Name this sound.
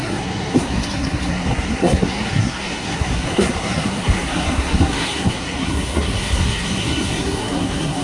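electric train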